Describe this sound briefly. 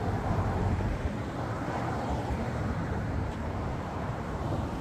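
Street traffic: a steady rumble of passing cars' engines and tyres that swells several times as vehicles go by.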